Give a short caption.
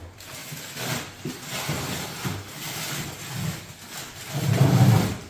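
Plastic bags rustling and crinkling as frozen food packages are handled in an upright freezer and a bag of frozen fish is pulled open, with short handling knocks now and then.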